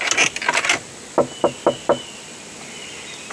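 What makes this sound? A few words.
clicks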